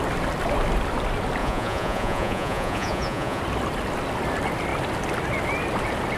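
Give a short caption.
Steady rush of running water from a mountain stream and waterfall, with faint short bird chirps scattered through it.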